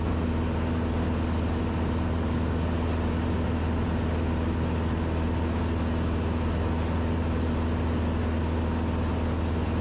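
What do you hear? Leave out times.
Taylorcraft BC12D-85's Continental C-85 four-cylinder engine and propeller droning steadily at cruise power, heard from inside the cabin.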